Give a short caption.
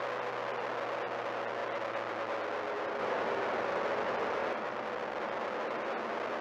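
Four-cylinder Mini-Stock race car engine running hard at race speed, heard from inside the car.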